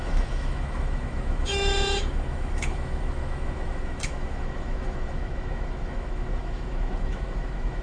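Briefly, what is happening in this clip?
Steady running noise of a diesel railcar heard from its cab, with scattered sharp clicks from the track.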